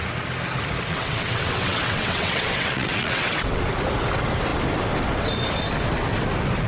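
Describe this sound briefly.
Car driving through a flooded street, heard from inside the cabin: a steady wash of water around the tyres over the car's low rumble.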